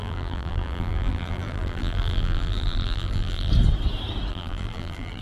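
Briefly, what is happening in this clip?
Small birds chirping steadily over a low, gusty rumble of wind on the microphone.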